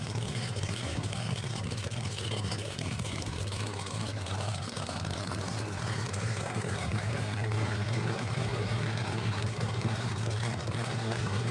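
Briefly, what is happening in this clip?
Supercharged V8 of a Lamborghini-bodied drag car idling steadily.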